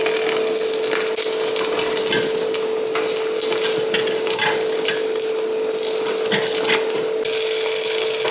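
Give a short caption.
Cream sauce cooking in a tiny saucepan, with small scattered pops and crackles and the light scrape of a tiny spatula stirring, over a faint steady hum.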